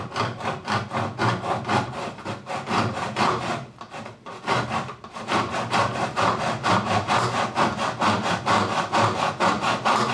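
Tenon saw cutting a 45-degree mitre through UPVC quadrant beading in a plastic mitre block, in quick, even back-and-forth strokes of about three a second, with a short pause about three and a half seconds in.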